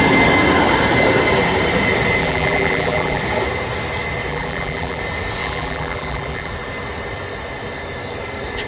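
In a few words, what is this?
train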